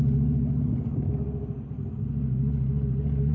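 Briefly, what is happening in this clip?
2001 Fiat Marea Weekend's 2.4 20-valve five-cylinder engine, with its exhaust running through a diffuser fitted in place of the catalytic converter, heard from inside the cabin while driving.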